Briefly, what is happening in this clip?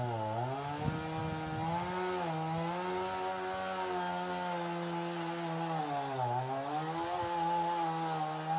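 Two-stroke chainsaw running at high revs, its pitch dipping again and again as it bogs down in the birch wood.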